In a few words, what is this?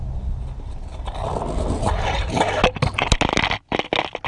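scooter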